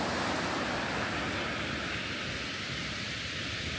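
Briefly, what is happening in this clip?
Storm surf on the Black Sea.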